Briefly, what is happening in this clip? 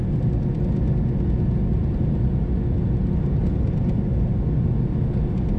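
Steady low rumble heard inside an Airbus A320's cabin as it taxis with its engines at idle. A few steady hum tones run over it and the level does not change.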